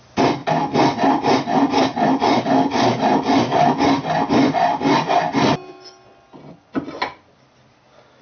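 Farrier's rasp cutting an ash axe haft in quick back-and-forth strokes, about three to four a second, stopping about two-thirds of the way through. A brief knock follows a second later.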